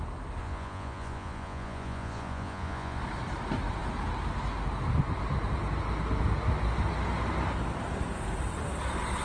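Street traffic noise: motor vehicles running and passing as a steady rumble that grows louder about halfway through.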